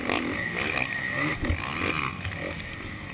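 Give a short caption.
Motocross dirt bike engine heard on board under racing throttle, its pitch rising and falling over and over as the throttle opens and closes.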